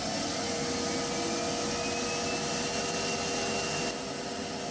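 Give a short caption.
Dust-extraction vacuum running steadily, drawing air through a CNC router's dust shoe, with faint steady tones underneath.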